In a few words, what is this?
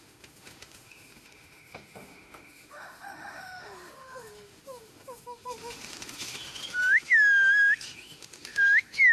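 whistling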